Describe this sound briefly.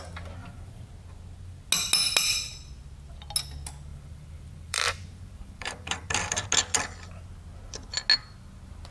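Metal tooling clinking and ringing as it is handled and set down for a tool change on a milling machine: scattered sharp clinks.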